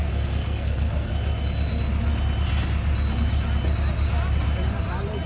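A large engine running steadily, a low pulsing hum, with voices in the background.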